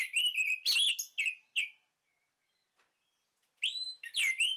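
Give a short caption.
Orange-headed thrush singing.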